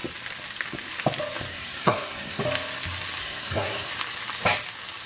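Napa cabbage, with a little of its own water, sizzling in hot oil in a stainless steel frying pan over high heat, being stirred with a wooden spatula. A steady sizzle runs under irregular knocks of the spatula against the pan; several knocks ring briefly, and the sharpest comes about three-quarters of the way in.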